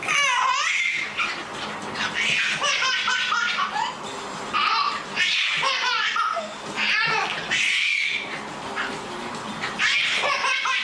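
A baby laughing in repeated bursts of high squealing giggles, each rising and falling in pitch.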